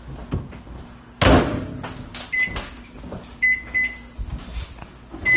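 Panasonic microwave oven door shut with one loud knock about one and a half seconds in, then four short keypad beeps as a cooking time is entered. A low steady hum follows the knock as the oven runs.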